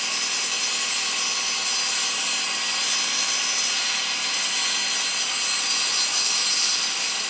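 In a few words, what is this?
table saw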